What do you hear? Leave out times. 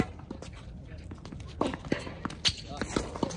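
Tennis rally on a hard court.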